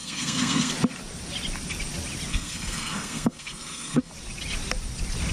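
Fishing rod and reel being worked during a lure retrieve: a brief run of fast, light reel ticks near the start, then several sharp, separate clicks and knocks from handling.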